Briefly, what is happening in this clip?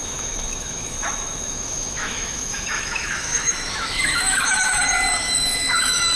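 Birds calling over a steady high-pitched insect drone.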